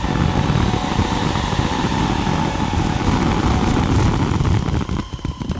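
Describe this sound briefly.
Fireworks finale barrage.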